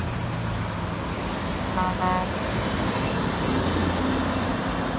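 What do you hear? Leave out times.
Heavy diesel trucks pulling through an intersection and passing close by, engines loud and deep.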